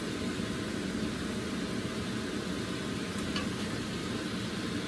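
Steady, even noise at a stovetop where shrimp are cooking in tamarind sauce in a frying pan, with one faint utensil tick about three and a half seconds in.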